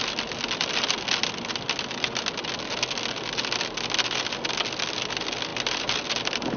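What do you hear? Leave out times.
Rain falling on a car's windscreen and body, heard from inside the moving car: a steady hiss scattered with many small drop ticks.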